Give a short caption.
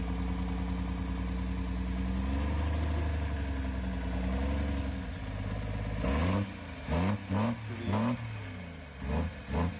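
A modified pickup truck's twin-turbocharged engine runs loudly with the hood open.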